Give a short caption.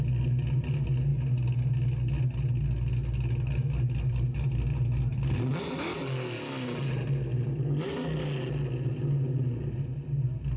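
Car engine with a deep, steady rumble, its revs blipped up and falling back a few times.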